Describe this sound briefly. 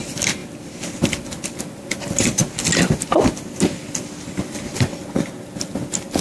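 Dogs chewing and playing with toys: soft scattered clicks, scrapes and rustles of teeth and paws on a plastic chew toy and bone.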